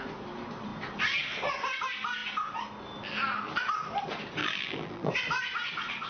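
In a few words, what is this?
baby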